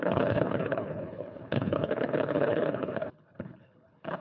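Fireworks display: a dense barrage of rapid bangs and crackling, with a fresh loud volley about two seconds in. It cuts off suddenly after about three seconds, leaving two single bangs.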